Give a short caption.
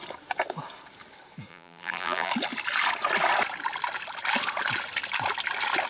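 Wet mud sloshing and muddy water trickling out through a perforated plastic basket as mud is scooped up by hand and sifted for fish. It comes and goes.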